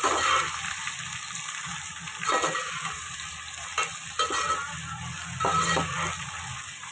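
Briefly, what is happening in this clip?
Hot oil sizzling as sliced onions fry in a metal pot, with a metal spatula scraping and stirring them.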